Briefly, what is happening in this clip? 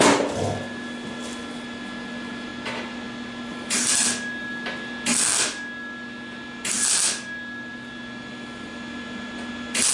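MIG welder laying short tack welds along a crack in the thin sheet-steel front valance of a 1974 MGB, turned down to a low setting for the thin metal.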